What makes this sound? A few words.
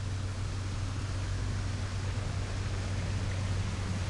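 waterfall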